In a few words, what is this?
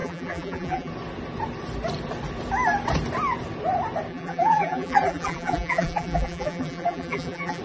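puppy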